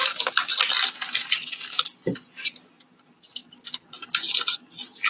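Foil wrapper of a football trading-card pack crinkling and crackling as it is torn open and the cards slid out, in two spells with a short lull in between.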